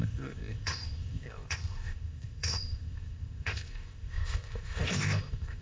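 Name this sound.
metal clink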